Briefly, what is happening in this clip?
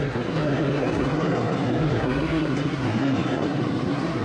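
Semi truck diesel engine running steadily, with traffic noise.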